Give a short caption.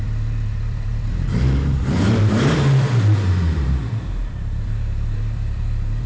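Mitsubishi Lancer Evolution IX's turbocharged 4G63 four-cylinder running through a newly fitted aftermarket exhaust.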